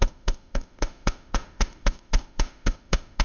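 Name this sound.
skin patting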